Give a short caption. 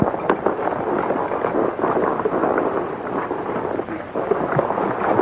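Horses galloping: a dense, irregular drumming of hoofbeats.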